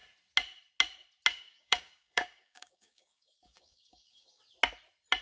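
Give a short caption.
A machete chopping down onto a wooden chopping block.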